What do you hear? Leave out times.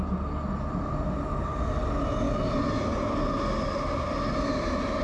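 A Transperth electric multiple-unit train running through the station at speed without stopping: a loud, steady rush of wheels on rail and air.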